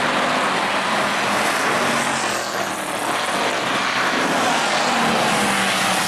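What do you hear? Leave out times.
A field of street stock race cars running laps on an oval track, their engines loud and continuous, pitch rising and falling as cars pass and rev through the turns.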